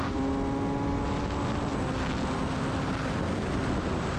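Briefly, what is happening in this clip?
Kawasaki Ninja ZX-10R inline-four engine running at cruising speed, its note rising slowly and stepping down in pitch a few times as it shifts up, under a steady rush of wind on the microphone.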